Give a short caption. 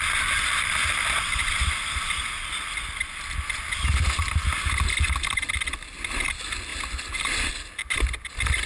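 Wind rumbling and buffeting a helmet-mounted camera's microphone on a fast snowboard run, over the steady hiss of the board sliding across firm snow. The rush dips briefly a few times.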